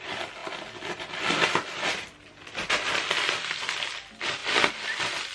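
Clear plastic packaging crinkling and rustling as it is handled, in several loud, uneven bursts.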